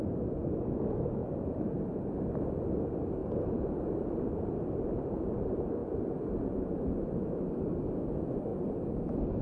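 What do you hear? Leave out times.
Waterfall rushing: a steady, dense roar of falling water, heaviest in the low range and unchanging throughout.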